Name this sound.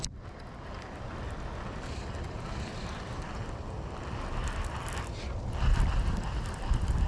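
wind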